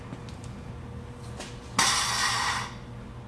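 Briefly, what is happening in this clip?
Three sharp knocks and clunks as the driver's door of a 2001 Volkswagen Beetle is opened and someone climbs in.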